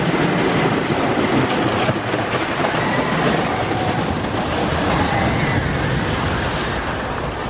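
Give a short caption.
Philadelphia Toboggan Coasters wooden roller coaster train rumbling along its track, with riders' voices and shouts over it.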